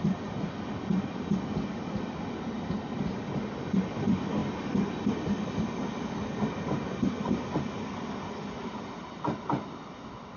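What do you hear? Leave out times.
A train running on the track with a steady rumble.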